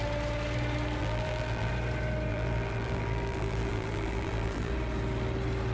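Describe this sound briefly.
Terex PT30 compact track loader's diesel engine running steadily under load while its front-mounted rotary cutter (bush hog) spins and mows tall grass, the cutter's gearbox freshly rebuilt with new output bearings.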